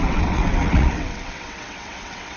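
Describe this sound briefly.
Leyland semi-trailer truck's diesel engine running at low revs as the rig reverses slowly.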